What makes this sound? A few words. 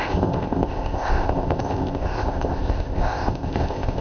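footsteps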